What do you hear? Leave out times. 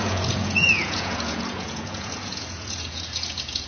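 Water trickling and dripping down the wires of a birdcage.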